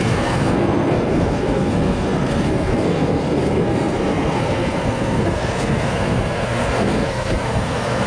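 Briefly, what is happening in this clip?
International 5288 tractor's turbocharged six-cylinder diesel running steadily under load as it pulls a six-bottom moldboard plow.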